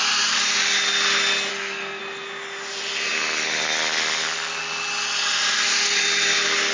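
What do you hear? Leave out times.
Electric Stretch Protos RC helicopter flying 3D aerobatics.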